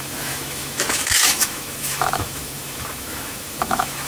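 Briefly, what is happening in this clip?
A DSLR lens's autofocus motor whirring in several short buzzing bursts, the focus noise the uploader calls noisy.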